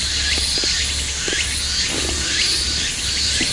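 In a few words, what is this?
insects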